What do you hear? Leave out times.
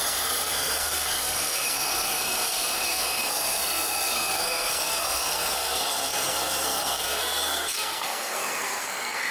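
Circular saw spinning up and cutting a scarf bevel along the edge of a plywood sheet.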